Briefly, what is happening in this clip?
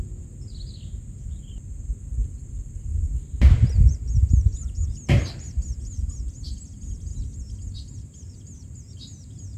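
Long-tailed shrike nestlings begging with short, thin high chirps over a steady high insect drone.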